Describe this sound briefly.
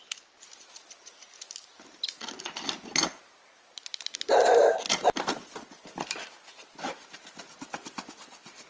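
Hand work on small parts: scattered clicks and light knocks.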